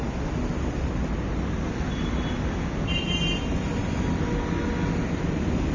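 Steady city street traffic noise, with a brief high-pitched sound about three seconds in.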